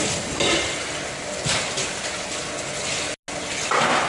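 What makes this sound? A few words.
simmering pot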